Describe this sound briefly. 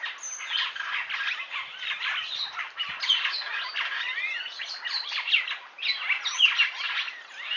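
Purple glossy starling (Lamprotornis purpureus) singing: a dense, unbroken stream of short chattering notes mixed with rising and falling whistles.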